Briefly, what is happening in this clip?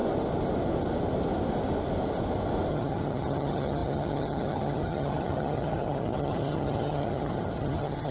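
Ocean surf breaking and washing over a rock ledge, mixed with wind buffeting the microphone: a steady, low, rushing noise.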